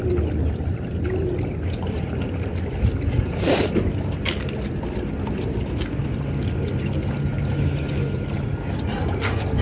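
Several dogs eating and lapping from steel bowls: wet slurping and chewing with many small clicks, and a louder knock just before four seconds in.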